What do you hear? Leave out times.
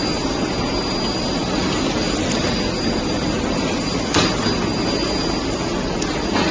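Steady workshop background noise.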